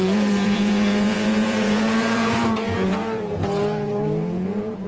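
Wreck-race cars racing on a dirt track, their engines revving hard. The pitch holds high, drops briefly about three and a half seconds in, then climbs again.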